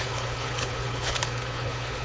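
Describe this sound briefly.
A steady low hum with a faint high whine over it, and a few faint light ticks from soldering work on the wires.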